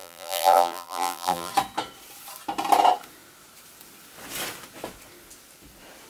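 Sheer ribbon being folded and pinched into bow loops by hand, crinkling and rustling in bursts over the first three seconds, then going quieter, with one fainter crinkle near the fifth second.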